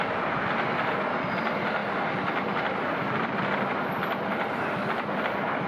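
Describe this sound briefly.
Two diesel-hauled passenger trains pass close by one after the other, each a loud, steady rumble of locomotive engine and wheels on the rails.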